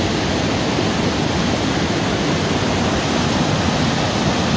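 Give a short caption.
River in flood: fast, churning floodwater rushing in a steady, loud, unbroken wash of noise.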